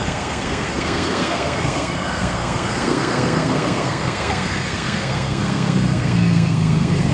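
Street traffic ambience: a motor vehicle's engine grows louder over the last few seconds as it comes near, over a steady wash of street noise.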